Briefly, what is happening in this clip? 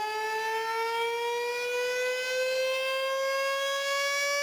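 STH-10 outdoor warning siren sounding a fire alert with one loud, steady tone that slowly wails.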